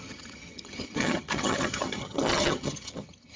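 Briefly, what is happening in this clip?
Close-up crunching and chewing of chunks of white, cloudy carbonated ice, bitten hard in quick runs of sharp, loud crunches.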